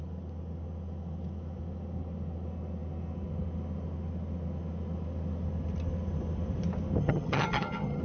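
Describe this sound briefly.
Skid steer engine running steadily as its hydraulic log splitter forces big rounds through the wedge. Wood cracks sharply several times.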